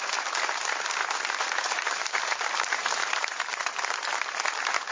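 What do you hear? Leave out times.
Crowd applauding.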